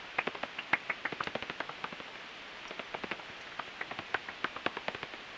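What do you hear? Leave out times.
Pipistrelle bat echolocation calls heard through a heterodyne bat detector tuned to 44 kHz: rapid dry clicks and ticks over a steady hiss. They come in runs with brief lulls between.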